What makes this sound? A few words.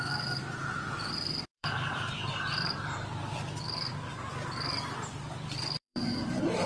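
animal call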